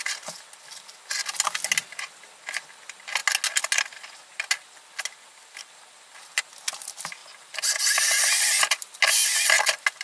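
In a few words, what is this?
hacksaw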